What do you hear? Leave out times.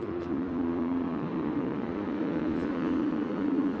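Lamborghini Gallardo Superleggera's V10 with an aftermarket Tubi exhaust, loud, accelerating and revving as the car pulls away. Its pitch climbs and falls in long sweeps.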